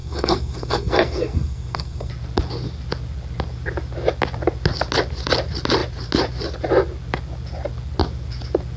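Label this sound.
crunching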